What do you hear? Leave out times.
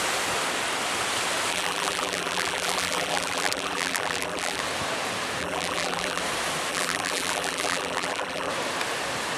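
Steady rush of breaking surf and churning water, with no distinct events.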